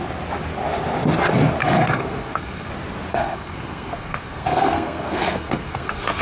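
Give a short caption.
Hands handling a cardboard gift box: the lid rubbing and sliding against the base, with scattered light taps and knocks on the wooden tabletop.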